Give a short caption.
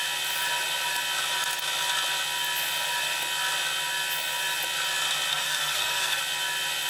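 Drilling machine running with a thin drill bit in the chuck, drilling small holes through a metal buffer beam brace and into the frame behind it: a steady whine.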